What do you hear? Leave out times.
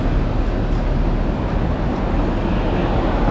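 Steady road traffic noise: cars and vans passing on a city street, with a continuous low rumble.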